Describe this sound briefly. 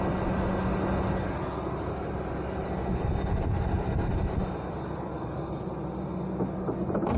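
Engine of a GMC Sierra pickup idling steadily under its open hood.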